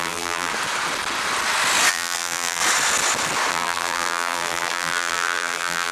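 Wind rushing over a moving bicycle's camera microphone, mixed with road traffic noise, a steady rush that grows louder for about a second some two seconds in.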